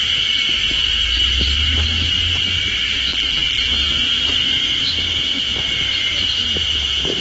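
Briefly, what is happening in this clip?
Steady chorus of insects in the forest canopy, one continuous high-pitched drone that holds the same pitch throughout.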